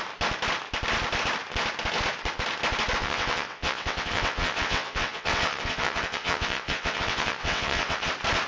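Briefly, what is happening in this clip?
A long string of firecrackers going off on the ground: a continuous rapid rattle of sharp cracks, too close together to count, without a pause.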